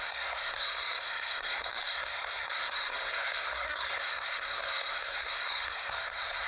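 Steady, loud radio static and hiss from a spirit box sweeping through the radio band, with faint short high beeps now and then.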